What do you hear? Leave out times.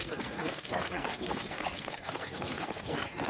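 Body-worn camera jostled during a foot chase: a continuous clatter of rubbing and jolts from running, over a steady hiss.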